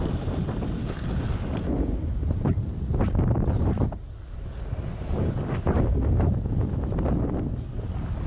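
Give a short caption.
Wind buffeting an action camera's microphone as a mountain bike rolls downhill on pavement, a dense low rumble of wind and tyres.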